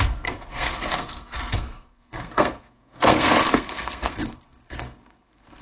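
A Panini Prizm football hobby box being opened and its foil card packs pulled out and set down: a run of rustling and crackling, with one sharp knock about three seconds in.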